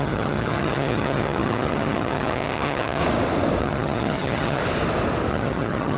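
Steady outdoor rumble and hiss of harbour ambience, swelling briefly about two and a half seconds in, then cutting off abruptly near the end.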